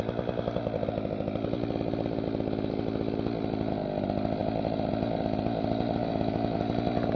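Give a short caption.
Gasoline chainsaw idling steadily between cuts.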